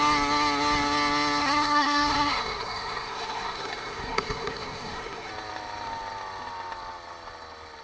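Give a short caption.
Two-stroke Phantom motorized-bicycle engine buzzing at high revs under throttle.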